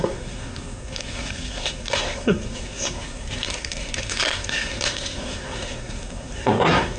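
Plastic wrapping crinkling and crackling as gloved hands handle and unwrap a package, in scattered short crackles with one louder, sharper crackle about six and a half seconds in.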